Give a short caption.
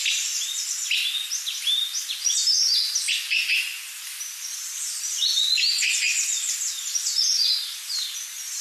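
Several forest songbirds chirping and singing.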